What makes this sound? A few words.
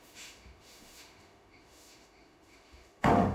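birds, door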